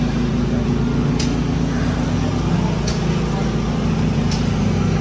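Steady low drone of an engine running at an even speed, with a few faint ticks over it.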